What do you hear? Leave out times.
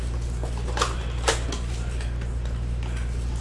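Shrink-wrap on a cardboard trading-card blaster box being slit with a utility knife.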